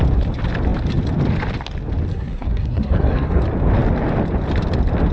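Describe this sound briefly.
Mountain bike rattling and clattering down a rough, stony singletrack, tyres knocking over rocks in a rapid, irregular patter over a steady low rumble.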